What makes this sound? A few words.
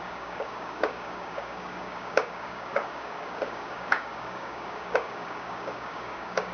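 clicks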